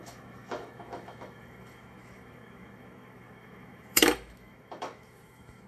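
Small plastic model parts and metal tweezers being handled, giving a few light clicks. About four seconds in there is one sharp clack as the tweezers are set down on the table, followed by two lighter taps.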